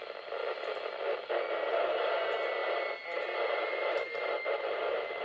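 FM radio receiver hissing on the ARISSat-1 satellite's 145.950 MHz downlink, with a faint steady tone under the noise. The noise dips briefly a few times as the signal fades, which is typical of the tumbling satellite heard on an omnidirectional antenna.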